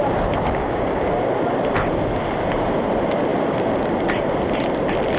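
Loud, steady rush of water from a waterfall.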